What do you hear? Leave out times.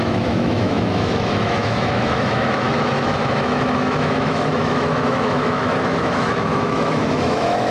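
A pack of dirt-track stock cars racing, many engines running hard together, their pitches rising and falling as the cars go around the oval.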